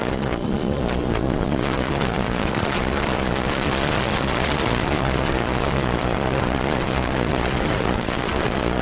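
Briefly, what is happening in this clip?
A motor running steadily under heavy wind rush on the microphone.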